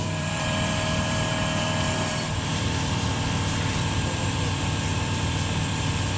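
A light aircraft's engine droning steadily in cruise, heard from inside the cockpit.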